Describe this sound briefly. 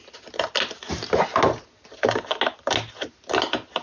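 Silicone pop-it fidget toy being pressed, its bubbles popping in a string of short, irregular clicks. A short rustle of handling comes first.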